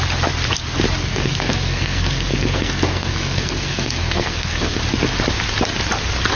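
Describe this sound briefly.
Steady rain falling: an even hiss with many separate drop hits, a couple of them louder.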